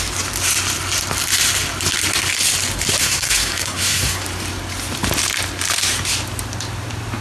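Crinkling and rustling of plastic-wrapped diamond painting canvases and kits being handled and shuffled, in irregular bursts, loudest about two and a half seconds in.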